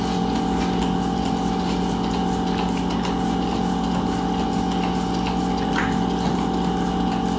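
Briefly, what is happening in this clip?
Pit bull-type dog licking ice cream out of a paper carton on the floor.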